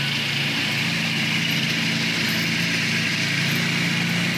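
Steady low motor hum with a faint hiss above it, slowly getting a little louder.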